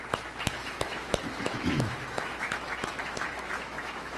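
Audience applauding, a dense patter of hand claps that begins to taper off near the end.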